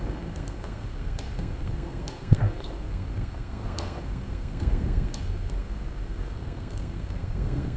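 Irregular, scattered clicks of a computer mouse and keyboard, a dozen or so sharp taps, over a steady low room hum.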